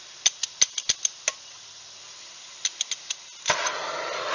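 MAP gas hand torch being lit: its igniter clicks in two quick runs, several clicks each, then the flame catches about three and a half seconds in and burns with a steady hiss.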